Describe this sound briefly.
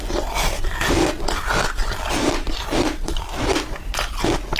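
Frozen passion fruit ice, pulp and seeds, being bitten and chewed: a dense run of sharp crunches and crackles, with a few louder single cracks now and then.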